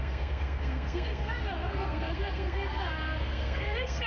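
A girl talking in short phrases over a steady low rumble.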